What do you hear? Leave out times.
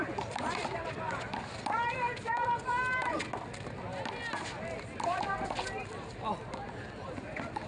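A one-wall handball rally: irregular sharp smacks as the rubber ball is struck by hand and hits the concrete wall and court.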